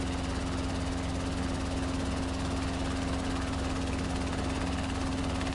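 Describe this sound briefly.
Robinson R22 helicopter heard from inside the cockpit, its main rotor and four-cylinder Lycoming piston engine running steadily: a constant low drone with a steady hum over it.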